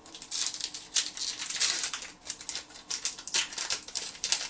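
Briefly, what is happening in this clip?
Trading cards being handled: a quick, irregular run of rustles and flicks as cards are thumbed through and set down on a desk.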